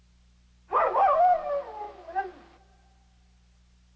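A dog howling: one loud call starting about a second in, sliding down in pitch and fading out within about two seconds.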